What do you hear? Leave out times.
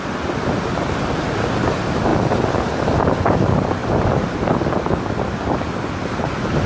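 Surf breaking and washing up a pebble beach, with wind buffeting the microphone in gusts.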